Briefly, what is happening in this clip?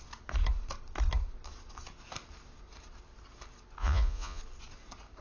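Baseball trading cards being handled and sorted: a faint rustle of sliding card stock, broken by about six sharp taps spread unevenly as cards are put down one at a time.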